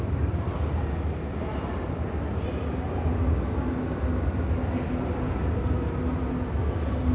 plaform underground, Alexanderpl., Berlin, Germany - U-Bahn U8 platform 10pm
Deutschland, 11 February 2017, ~22:00